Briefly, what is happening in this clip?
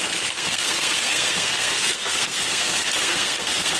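Heavy rain drumming on a car's roof and windshield, heard from inside the cabin. It is a steady, dense hiss scattered with sharp ticks of single impacts.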